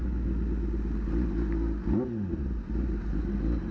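Kawasaki ZX-10R's inline-four engine with an SC Project exhaust running at low speed in second gear. About two seconds in there is a short rev that rises and falls back.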